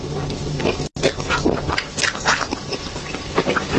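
Close-miked mouth sounds of eating soft chocolate cream cake: quick, irregular wet smacks and clicks of chewing and lips. A brief dropout comes about a second in.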